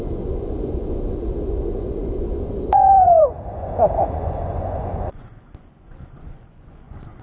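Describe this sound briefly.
Steady rushing of moving river water and wind on an action camera as a kayak heads into a riffle.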